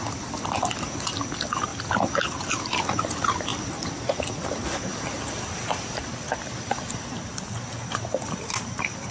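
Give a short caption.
A dog chewing dried beef lung jerky: faint, irregular crunches and bites.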